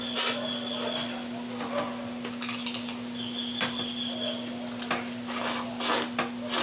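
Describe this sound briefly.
A person slurping and chewing spicy instant noodles in short, wet bursts.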